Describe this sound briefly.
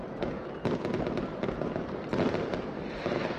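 Aerial fireworks display: shells bursting in quick succession, with dense crackling and popping that never lets up.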